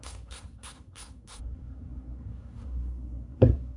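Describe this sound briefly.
Ratcheting screwdriver clicking in long, quick, even runs while screws are driven into an angle grinder's plastic housing.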